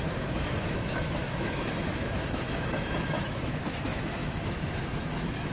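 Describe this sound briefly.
Norfolk Southern freight train of covered hopper cars rolling past at a grade crossing: a steady rumble of steel wheels on rail with clickety-clack over the rail joints.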